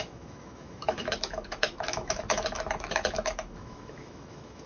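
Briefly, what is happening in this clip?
Keystrokes on a computer keyboard: two bursts of quick typing.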